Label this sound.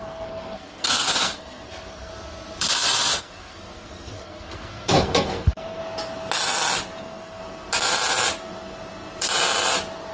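welder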